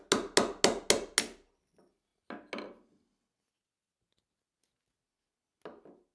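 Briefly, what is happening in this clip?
Rapid hammer blows on a steel punch, driving the old wooden handle out of the eye of a ball-peen hammer head, each strike ringing metallically.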